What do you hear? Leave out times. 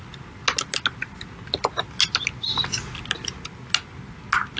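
Typing on a computer keyboard: irregular key clicks.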